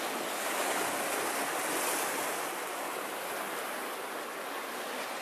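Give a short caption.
Sea waves washing and splashing against a rocky shoreline.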